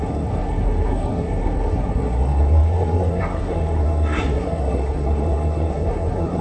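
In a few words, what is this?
locomotive engine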